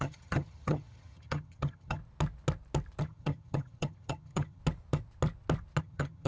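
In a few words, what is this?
mallet and chisel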